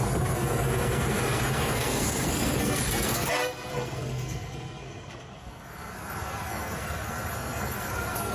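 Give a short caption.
Semi-truck air horns honking as 18-wheelers drive by, over the noise of the passing trucks.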